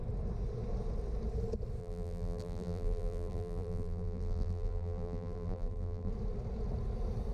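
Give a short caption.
Wind rushing over a bicycle-mounted GoPro's microphone at race speed: a loud, steady, low rumble with a steady hum running underneath.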